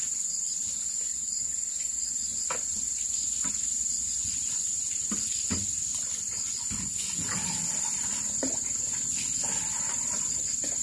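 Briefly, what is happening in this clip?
Insects trilling in a steady, unbroken high tone.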